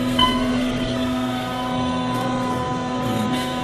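Steady electrical hum inside an elevator cab, with one short beep about half a second in.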